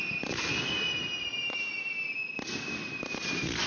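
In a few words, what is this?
fireworks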